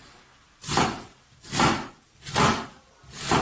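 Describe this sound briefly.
Kitchen knife chopping onion on a cutting board.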